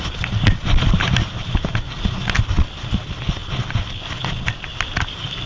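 Mountain bike rolling over a rough dirt and gravel track: tyres crunching and the frame and parts rattling, with irregular sharp knocks over bumps and a steady high-pitched buzz underneath.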